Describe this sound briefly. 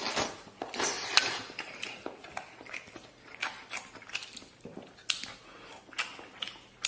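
A person eating tomato beef instant noodles close to the microphone: many short chewing and mouth clicks, with a few longer slurps.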